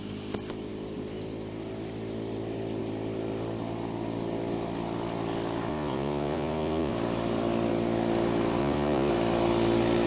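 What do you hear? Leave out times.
Racing boat's modified Yasuka 500 four-stroke engine (PWK 35 carburettor, custom camshaft) running flat out at high revs on the river.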